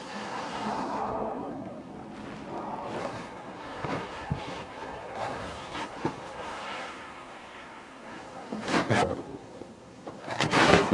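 Water hissing through the supply pipes as the shut-off valve above the water heater is opened again, fading over about two seconds. Handling and footsteps follow, with a short sharp knock near the end.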